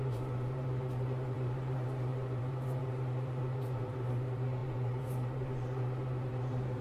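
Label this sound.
hum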